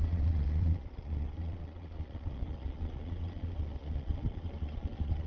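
Water of a mountain stream running over rocks, heard as a continuous low, uneven rumble under a faint hiss.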